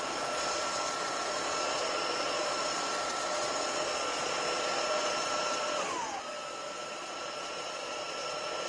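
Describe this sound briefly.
Homeika P10 cordless stick vacuum running steadily with a high, even motor whine while its floor head passes over carpet, picking up crushed cracker debris.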